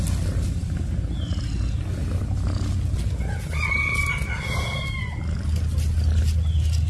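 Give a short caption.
Tortoiseshell cat purring steadily close to the microphone as it is scratched under the chin.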